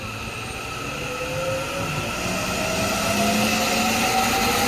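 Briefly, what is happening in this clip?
Electric commuter train pulling out of a station: its traction motors give a whine that rises steadily in pitch as it accelerates, growing louder, over the rumble of the cars.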